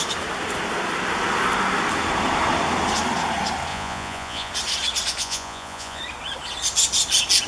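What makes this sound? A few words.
bird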